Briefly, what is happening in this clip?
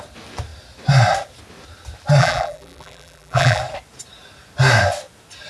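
A man breathing hard and faint after many burpees.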